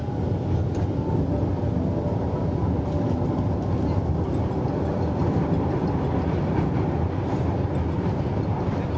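Manila MRT Line 3 train running: a steady rumble of wheels on rails with occasional faint clicks.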